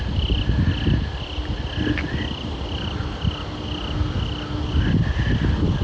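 Crickets chirping steadily at about two chirps a second, with gusts of wind rumbling on the microphone.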